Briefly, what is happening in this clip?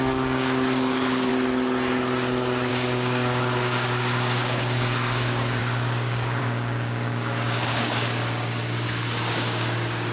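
A steady engine hum passing by, its pitch sliding slowly downward.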